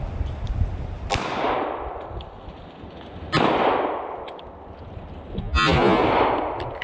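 Three shots from a compact semi-automatic pistol, a little over two seconds apart, each followed by an echo that dies away over about a second; the third is the loudest.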